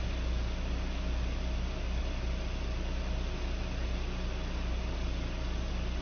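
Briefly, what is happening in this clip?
A steady low hum with an even hiss over it, unchanging throughout.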